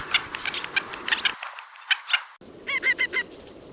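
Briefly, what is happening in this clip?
Ruff (Calidris pugnax) giving short calls in quick clusters of a few notes while feeding.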